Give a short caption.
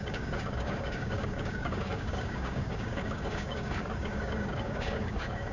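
Running gear of the Shay geared steam locomotive SL-31 heard up close: the bevel pinions and bull gear on the truck meshing as the wheels roll on the rails, a steady dense mechanical clatter and rumble.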